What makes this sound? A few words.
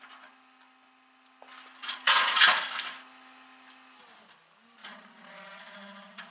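tow chain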